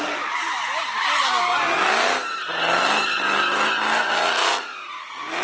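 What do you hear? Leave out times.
A car spinning donuts.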